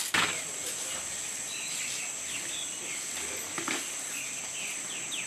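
Rural outdoor ambience: insects keep up a steady high buzz while birds give many short falling chirps. There is a brief loud knock just after the start and a softer thump about three and a half seconds in.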